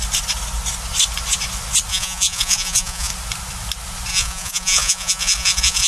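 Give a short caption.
A small craft knife shaving wood and lead from the point of a colored pencil.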